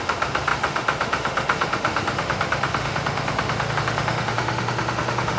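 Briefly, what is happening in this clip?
Sharp irregular clicks and ticks with bird chirps.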